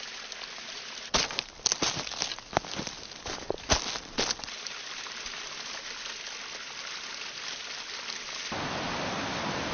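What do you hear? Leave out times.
River water rushing over rocks, a steady even rush.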